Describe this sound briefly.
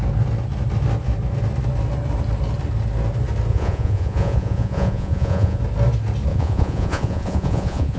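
Cable car station drive machinery running: a steady mechanical hum carrying a constant high whine and a lower steady tone.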